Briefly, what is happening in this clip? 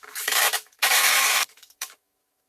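Cordless drill driving screws into the wall in short runs.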